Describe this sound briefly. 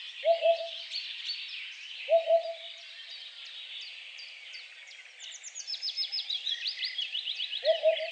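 Eurasian hoopoe giving its low, soft hooting 'oop-oop' phrases. Two come early.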